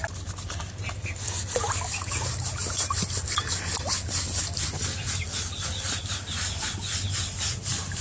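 Hands rubbing shampoo into a wet Labrador's coat: a faint, steady scrubbing of wet fur, with two sharp clicks about three and four seconds in.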